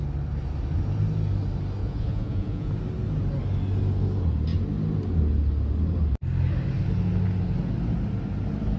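Ferrari 812 GTS's V12 engine running at low revs as the car creeps out and rolls past at walking pace, its low note shifting up and down slightly with light throttle. The sound breaks off for an instant about five and a half seconds in.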